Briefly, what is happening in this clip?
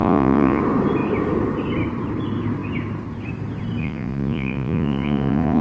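Outdoor ambience.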